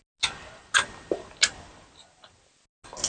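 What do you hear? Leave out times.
A man eating: a spoonful of stew taken.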